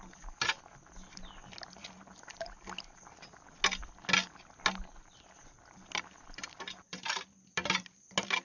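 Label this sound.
spatula stirring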